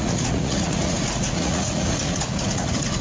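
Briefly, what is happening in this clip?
1993 Zeno ZTLL 1600/1730 grinder running steadily with its chip conveyor, a constant loud machine noise with a scatter of small ticks from the ground wood chips.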